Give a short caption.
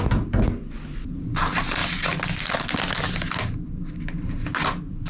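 Paper and plastic toiletry wrappers rustling and crinkling as they are handled, in several bursts.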